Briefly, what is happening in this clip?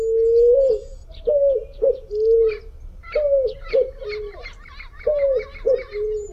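Picazuro pigeon (asa-branca) cooing: one long coo.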